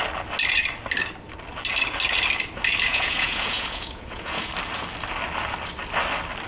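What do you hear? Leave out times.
Green coffee beans poured from a paper bag into a small plastic measuring cup: the bag crinkles and the hard beans rattle into the cup in several short bursts, with handling clicks between them.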